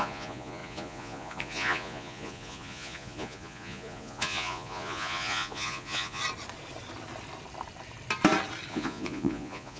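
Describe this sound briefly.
A metal spoon stirring duck curry in a pot, scraping and clinking against the pot at irregular intervals over a steady frying sizzle.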